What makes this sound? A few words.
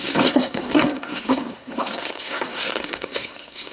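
plastic cover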